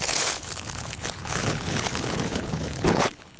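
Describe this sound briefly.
Dry twigs and brush crackling and snapping in repeated bursts as a person pushes through a dense thicket on foot.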